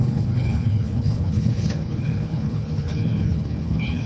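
An animal's short, high-pitched cries, about four of them spaced a second or more apart, over a steady low rumble, with a couple of faint clicks.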